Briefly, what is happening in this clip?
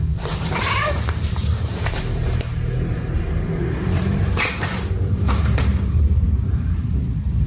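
Kittens playing in a fabric play tunnel: scattered rustles and scrabbling clicks against the tunnel.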